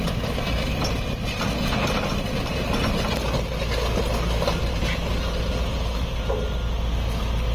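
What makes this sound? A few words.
excavator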